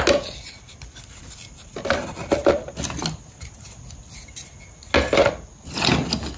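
Small chunks of cherry burl dropped and shifted into a plastic mixing cup: light knocks and clatters of wood against thin plastic, coming in a few short flurries with quiet gaps between.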